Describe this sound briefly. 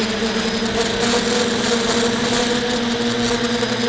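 Electric motors and propellers of a camera-carrying RC drone in flight, heard from its onboard camera as a steady buzzing hum, its propellers poorly balanced by the owner's account.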